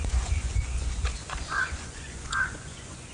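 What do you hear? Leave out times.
Small birds chirping now and then.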